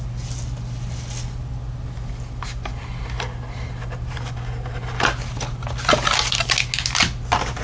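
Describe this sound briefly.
Baseball cards and their plastic wrappers and sleeves being handled on a table.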